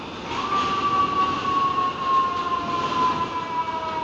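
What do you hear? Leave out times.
Subway train pulling out of an elevated station.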